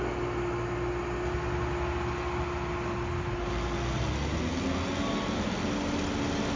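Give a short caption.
Truck-mounted crane's engine running steadily, its pitch stepping up and down several times as the hydraulic crane is worked to lift the transformer.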